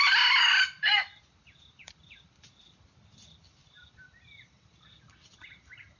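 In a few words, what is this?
rooster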